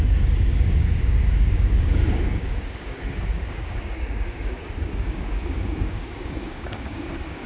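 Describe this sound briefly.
Wind buffeting the microphone on the open deck of a ferry under way.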